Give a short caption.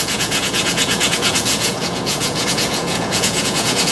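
Hand sanding a steel trailer wheel with sandpaper to take off rust stains and old paint before repainting.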